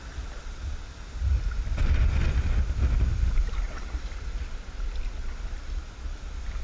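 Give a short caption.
Kayak paddling on a river: paddle and water splashing over a low rumble of wind on the action-camera microphone.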